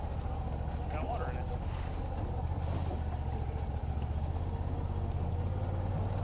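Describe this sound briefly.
A John Deere Gator utility vehicle's engine running steadily while driving, with a whine that drifts up and down with speed.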